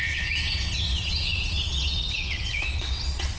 It's very uncommon to have a short time without planes and I took advantage to record the forest during this short period. The masters of the woods : Robin, Common Pheasant, Eurasian Blackcap, Wood Pigeon, Blackbird, Common Chiffchaff. Discreet : Eurasian Wren, Great Spotted Woodpecker (5:50 mn), Western Jackdaw, one human and a dog, plump mosquito on the microphone.